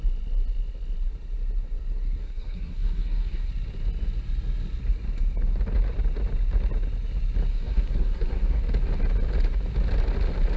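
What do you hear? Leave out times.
Riding sound of a 2014 Honda NC750S motorcycle on the move: heavy wind rumble on the camera microphone over the parallel-twin engine.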